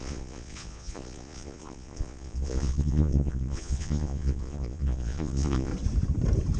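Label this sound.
wind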